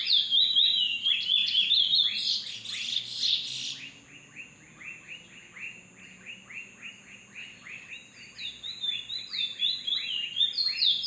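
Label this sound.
seed finch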